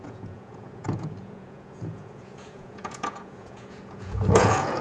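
Small plastic clicks and handling noises as a 3D-printed hinge is worked off a VR headset's audio strap by hand, with a longer, louder rustle about four and a half seconds in.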